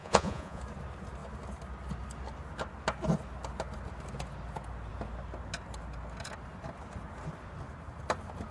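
Scattered small clicks and taps of a screwdriver working the screws out of a solar panel's black plastic junction box lid, the sharpest about half a second in, over a low steady rumble.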